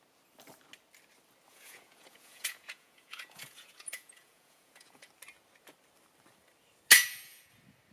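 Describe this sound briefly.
Scattered light clicks and short rustles of hands handling gear or wood.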